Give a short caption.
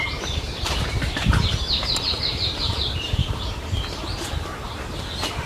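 Outdoor birds chirping.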